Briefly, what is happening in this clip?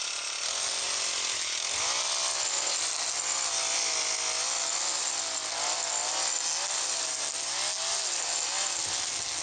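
String trimmer running continuously, its whine rising and falling as the revs change.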